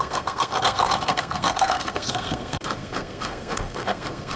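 Peeled ripe mango being rubbed on a hand grater: quick, even rasping strokes, about five a second, as the flesh is grated into pulp. The strokes grow softer after about two seconds.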